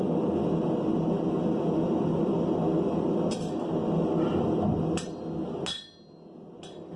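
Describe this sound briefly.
Hammer striking a hand-held hot chisel to mark a red-hot bar on the anvil.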